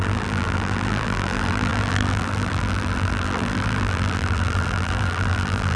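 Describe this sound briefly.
Caterpillar 320 excavator's diesel engine running steadily under load while it digs and loads a dump truck, with a steady high whine over the low drone.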